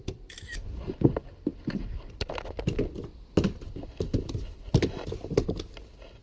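Largemouth bass flopping on wooden dock boards: a run of irregular slaps and thumps that dies away near the end.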